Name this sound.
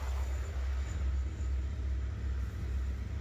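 train horn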